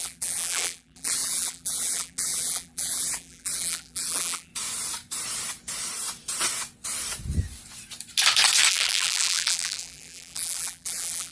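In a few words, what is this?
spray can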